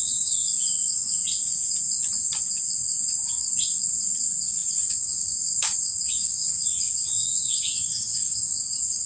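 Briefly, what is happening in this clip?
A steady, high-pitched insect chorus, with many brief high chirps scattered through it.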